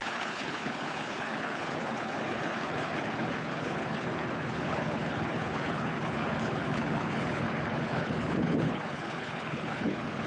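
Steady running of a heavy diesel truck engine from a road train, with a brief louder swell about eight and a half seconds in.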